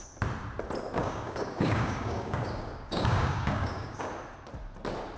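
Basketball being dribbled on a hardwood court floor: a string of sharp, unevenly spaced bounces.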